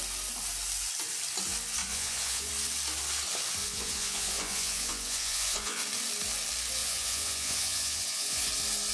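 Sliced onions, cumin and green garlic sizzling as they fry in hot oil in a metal kadhai (the tadka), with a steady hiss. A metal slotted ladle stirs them, scraping against the pan now and then.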